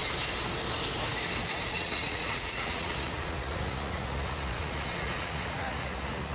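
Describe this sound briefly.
Freight train cars rolling past on steel wheels, a loud steady rumble with wheels squealing against the rail on and off and some clickety-clack over rail joints.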